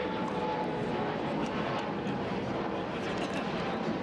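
Steady, loud outdoor background roar with a few faint ticks.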